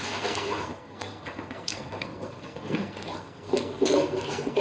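Close chewing and lip-smacking while eating steamed momos (dumplings). There are wet mouth sounds and short clicks, with a louder cluster of smacks near the end.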